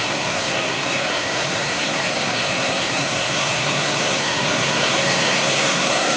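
Diesel engine of a tri-axle dump truck running steadily as the truck drives slowly over a dirt pad to compact it, growing a little louder as it comes closer.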